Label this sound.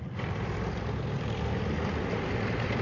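vehicle engine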